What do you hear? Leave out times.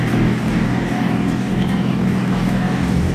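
Honda K24 inline-four in a swapped Subaru BRZ, running through a custom-welded exhaust. It holds a steady note for most of the clip.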